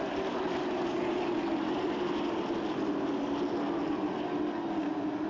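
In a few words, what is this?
race car engines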